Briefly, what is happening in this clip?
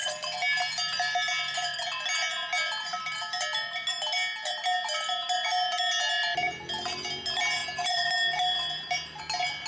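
Many cowbells on a herd of cows clanking and ringing together in a dense, overlapping jangle.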